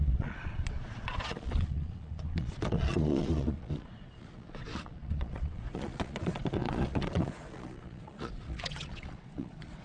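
Irregular knocks and clatter of handling on a plastic fishing kayak, loudest about two and a half seconds in.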